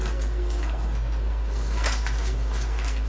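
A few short rustles and light clicks of kitchen handling as the packet of gravy mix that came with the turkey is opened over a small saucepan, over a steady low hum.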